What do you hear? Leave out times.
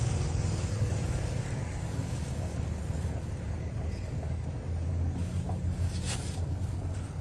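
Passing road traffic.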